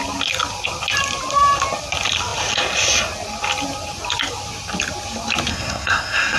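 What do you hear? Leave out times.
Close-miked chewing and wet mouth sounds of aloo paratha dipped in yogurt being eaten, with many sharp little clicks.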